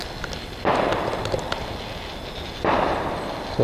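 Two distant gunshots, about two seconds apart, from people shooting on the surrounding mountains, each echoing and dying away in the valley.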